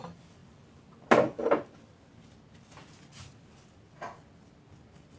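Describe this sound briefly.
Raw vegetable pieces being laid by hand in a glass baking dish: scattered soft knocks and taps.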